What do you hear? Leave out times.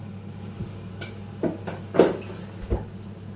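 A serving utensil clinks and scrapes against a metal pan and a plate as chicken curry is served.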